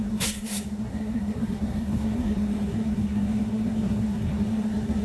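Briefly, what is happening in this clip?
Diesel locomotive engine running with a steady low drone.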